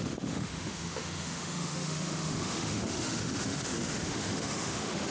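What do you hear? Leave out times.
A Volvo B5LH hybrid double-decker bus driving past close by on a wet road.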